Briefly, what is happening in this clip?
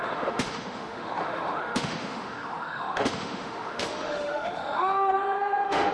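Sirens wailing over five loud, sharp bangs of police firing spread through the clip, during a night-time riot-police clearance operation using blank rounds, rubber bullets and sound grenades.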